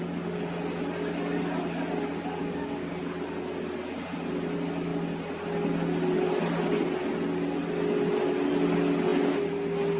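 Steady drone of a small engine on concrete-floor machinery, holding one constant pitch, growing a little louder about six seconds in.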